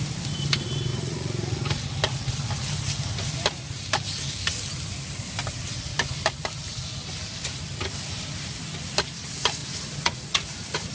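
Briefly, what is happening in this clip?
Raw sliced beef sizzling in a hot wok, with a metal spatula scraping and clinking against the wok as it is stirred.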